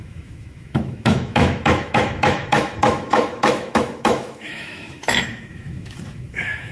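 Hammer striking metal: a fast run of over a dozen ringing blows, about four a second, then two single blows a second or two apart.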